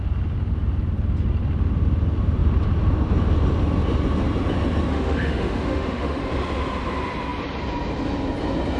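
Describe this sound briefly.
BNSF double-stack intermodal freight train passing close by at speed.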